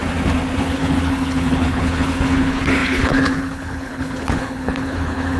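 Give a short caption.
Boat engine running steadily underway with an even hum, over the rush of water from the wake. A few sharp knocks cut through it.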